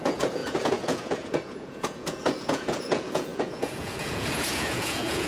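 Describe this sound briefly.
Freight train cars rolling past on the rail.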